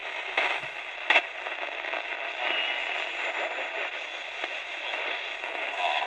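AM static from the Tecsun R-208 portable radio's small speaker as it is tuned between stations, with two sharp crackles about half a second in.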